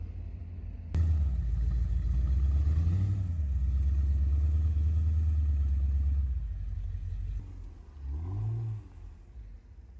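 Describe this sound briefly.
Off-road truck engines revving under load in snow.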